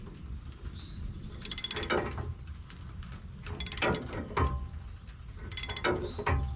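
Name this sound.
ratchet wrench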